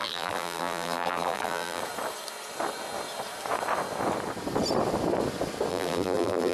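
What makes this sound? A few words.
crane engine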